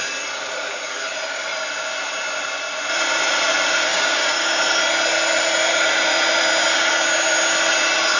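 Embossing heat gun running steadily, blowing hot air to melt and set silver embossing powder. It gets a little louder with a low hum about two and a half seconds in, then switches off just before the end.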